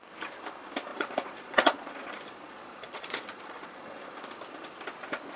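Hands handling a foam model airplane and its small parts: irregular light clicks and taps, with a quick clatter of knocks about two seconds in.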